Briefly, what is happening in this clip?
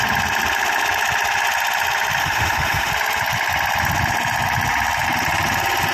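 Mahindra Yuvraj mini tractor's single-cylinder diesel engine running under load with a rapid, even knock as it pulls on a rope to haul a submersible pump out of a borewell.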